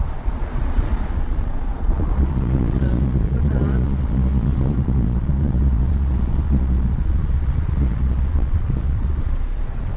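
Steady low rumble of a car in motion, with road noise and wind buffeting the microphone, heard from inside the car.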